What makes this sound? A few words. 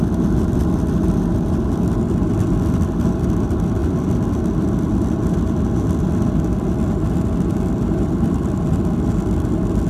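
jet engine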